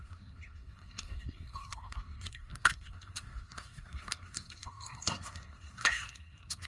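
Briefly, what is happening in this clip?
People eating from bowls with chopsticks: chewing, sipping and slurping from bowls, and scattered clicks of chopsticks against bowls.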